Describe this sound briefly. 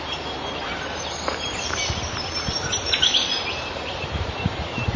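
Small songbirds chirping and singing in rapid high trills, in repeated bursts over a steady outdoor hiss.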